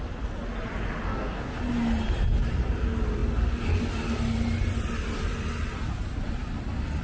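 A car driving past on the street, its engine hum swelling about one to two seconds in and then fading slowly, over a steady low street rumble.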